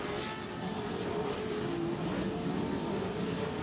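Off-road short-course race trucks' engines running hard on a dirt track. Their pitch wavers up and down as they accelerate and lift, over a steady wash of noise.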